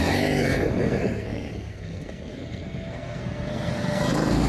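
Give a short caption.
Adventure motorcycle engines riding past on a gravel road.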